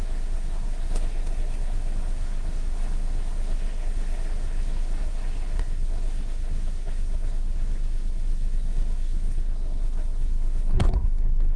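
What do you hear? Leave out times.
Maruti Suzuki Alto K10's three-cylinder petrol engine idling steadily at a little over 1,000 rpm, heard from inside the cabin, warming up after a cold start with the accelerator untouched.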